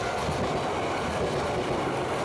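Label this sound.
train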